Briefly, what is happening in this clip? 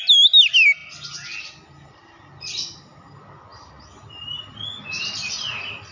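Oriental magpie-robin singing.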